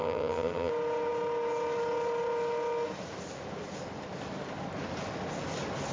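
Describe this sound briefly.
Alco WDM3A diesel locomotive's horn heard from inside the cab, sounding in three long blasts with only brief breaks between them.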